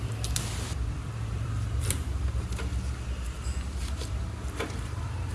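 White slime topped with green glitter being pressed, poked and folded by fingers, giving faint clicks that come irregularly, about six in all.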